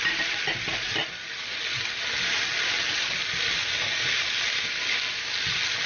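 Chicken meatballs with diced potato, carrot and onion sizzling in oil in a nonstick frying pan, stirred with a silicone spatula. A steady, even sizzle, with a few light spatula knocks about half a second in.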